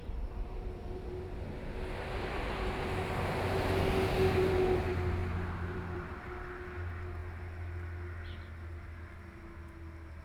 員山鄉中華村, Yilan County - Small village
In a small temple square, Traffic Sound
Sony PCM D50+ Soundman OKM II
Yilan County, Taiwan, 25 July 2014, ~14:00